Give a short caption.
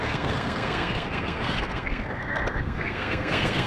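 Wind buffeting the microphone. Behind it is the faint whine of a SAB Goblin 770 electric RC helicopter in flight.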